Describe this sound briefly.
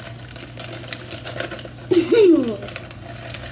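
A plastic zip-top bag crinkling as beeswax pellets are shaken out of it into a metal pouring pitcher, with light scattered ticks of falling pellets.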